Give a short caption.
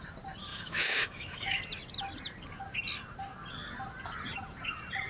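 Rural outdoor ambience.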